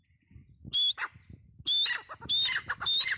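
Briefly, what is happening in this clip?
Grey francolin calling.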